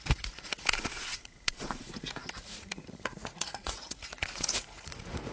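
Close handling noise: repeated clicks, knocks and rustling as a Molex-to-6-pin power cable and a graphics card are moved about on a desk.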